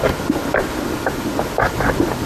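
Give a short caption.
Needle-nose pliers and a steel coil spring clicking and tapping against the brake lever and metal parts of a riding-mower CVT transaxle as the brake lever spring is hooked into place.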